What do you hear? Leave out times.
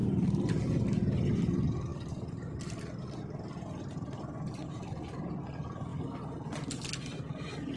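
Sea water lapping and sloshing against a small outrigger boat's hull, with scrapes and knocks as a fishing hand line is hauled in over the side.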